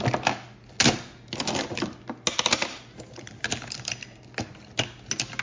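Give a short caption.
Makeup items clattering and clicking as they are gathered up and packed into a makeup bag, in several short rattling spells.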